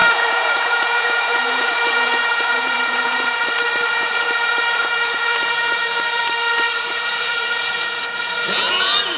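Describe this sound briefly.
A large crowd blowing many horns at once in steady, overlapping tones of different pitches over a general crowd din.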